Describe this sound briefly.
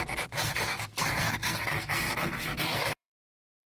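Pencil sketching on paper.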